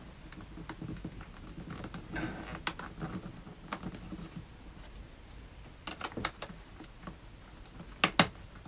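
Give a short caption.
Hands working a small plastic battery monitor, its mounting plate and cable into a wooden cabinet panel: scattered small clicks, taps and handling rustle.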